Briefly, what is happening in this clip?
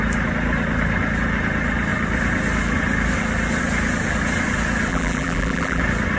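An engine idling steadily, a low even drone, with a couple of faint knocks.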